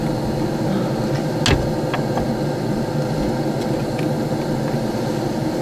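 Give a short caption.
Jeep Wrangler's engine idling with a steady hum, heard from inside the cabin.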